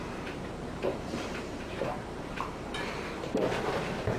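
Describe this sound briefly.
Two people chugging water from plastic bottles.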